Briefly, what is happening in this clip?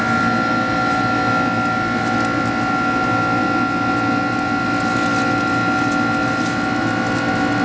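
Cabin noise of a Boeing 767's Rolls-Royce RB211 turbofans at climb power, heard from a window seat by the wing: a steady rush with several held whining tones, the clearest a high whine.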